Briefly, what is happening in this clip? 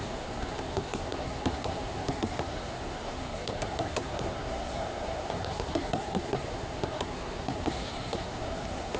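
Great spotted woodpecker pecking at a pine cone wedged in its anvil in a pine trunk: irregular sharp taps in quick clusters with pauses between.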